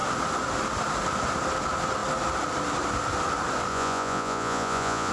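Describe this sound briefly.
Loud, steady rush of fast-flowing river water at a waterfall, an unbroken hiss with no breaks.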